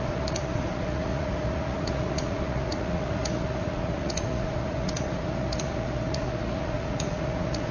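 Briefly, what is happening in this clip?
Computer mouse clicking about a dozen times at irregular intervals, over a steady faint tone.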